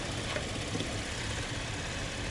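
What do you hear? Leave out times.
A car engine idling steadily with a low hum.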